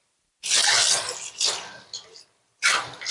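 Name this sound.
water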